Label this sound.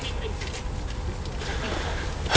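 voices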